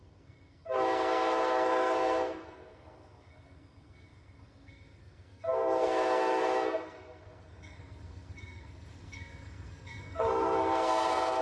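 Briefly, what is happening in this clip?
Amtrak GE Genesis P42DC diesel locomotive sounding its multi-note horn for a grade crossing: three long blasts.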